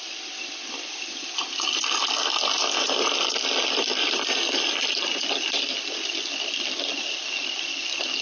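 Hot tea poured from a stainless steel kettle into a ceramic cup, the cup filling; the pour starts about one and a half seconds in and is loudest soon after, easing a little toward the end.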